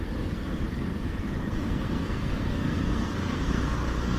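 Small commuter motorcycle being ridden along a road: steady engine running mixed with wind and road noise.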